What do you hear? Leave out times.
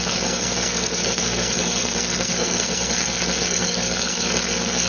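Stick-welding (SMAW) arc crackling and hissing steadily as an electrode burns along a steel pipe joint, over the steady hum of an engine-driven welding machine.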